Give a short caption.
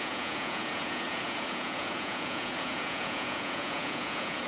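WashTec EasyWash gantry car wash running its drying stage: the dryer blowers give a loud, steady rush of air with a faint whine.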